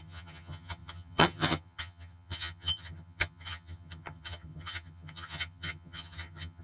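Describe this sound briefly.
Hand tools clicking and clinking against metal as an alternator is worked on in a car's engine bay.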